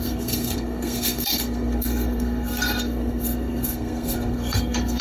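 A ceramic plate and small bowl clinking as they are handled: one sharp clink about one and a half seconds in, then a few light taps near the end, over a steady low hum.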